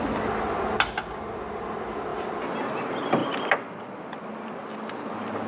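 Mechanical clicks of a Datsun 280Z's bonnet being opened: one sharp click about half a second in as the hood release is pulled, then two more clicks a little after halfway as the catch is freed and the bonnet is lifted, over a steady background hiss.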